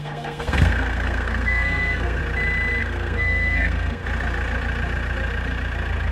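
Heavy vehicle engine running steadily, with three short reversing beeps about one and a half to three and a half seconds in. It starts about half a second in and cuts off near the end.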